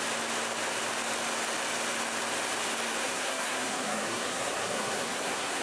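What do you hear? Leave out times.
Propeller-driven light aircraft in flight.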